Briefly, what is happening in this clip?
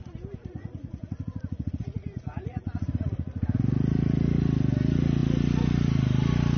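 A small engine thudding in quick, even firing pulses.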